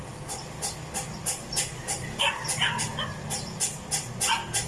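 Short, high animal calls repeated irregularly, a few times a second, with a couple of stronger pitched cries a little past the middle and near the end.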